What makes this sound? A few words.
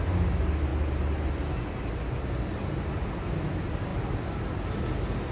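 engine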